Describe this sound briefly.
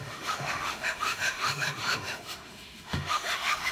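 Wire whisk scraping quickly and rhythmically around a pan of thick roux-based chili sauce.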